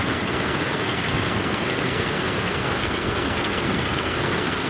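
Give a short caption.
Heavy rain pouring steadily onto broad banana leaves and a lawn, an even, unbroken hiss of downpour.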